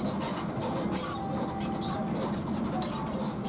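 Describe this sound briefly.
Coach bus running at highway speed, heard inside the cabin: steady engine drone with a low hum and road noise.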